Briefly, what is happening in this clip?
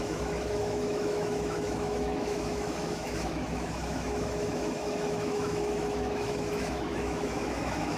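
HP wide-format inkjet printer running as it prints, its print-head carriage shuttling across the media with a steady whir and a constant hum.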